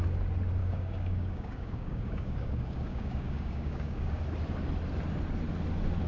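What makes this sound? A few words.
engine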